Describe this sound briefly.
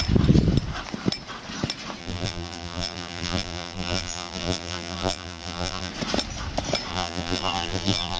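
Hooves of a ridden paint horse striking dirt and grass, a steady run of soft clip-clop footfalls.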